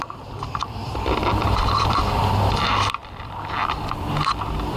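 Handling noise on a small action camera's microphone as the camera is moved about: rubbing and scraping with a few sharp knocks. The noise drops off suddenly twice and builds up again.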